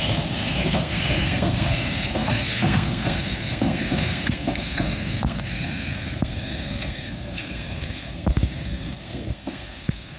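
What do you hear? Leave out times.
Narrow-gauge steam train passing: a steady hiss of steam from the 1916 Decauville locomotive, with sharp clicks from the carriages' wheels on the track. The sound fades as the train moves away.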